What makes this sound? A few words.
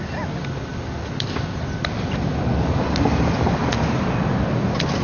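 traffic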